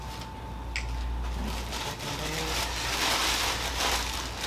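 Rustling and crinkling of clothing packaging being handled, with a few sharp clicks, loudest about three seconds in.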